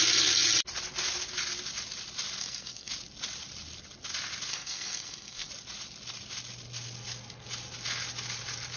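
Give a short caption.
Plastic-gloved hands handling wet marinated meat and pushing it onto bamboo skewers: soft plastic crinkling and squishing over a steady low hum.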